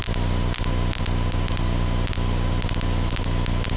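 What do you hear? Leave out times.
Steady low electrical hum with a thin high tone, flecked with irregular crackling clicks of static, on a light aircraft's intercom audio feed.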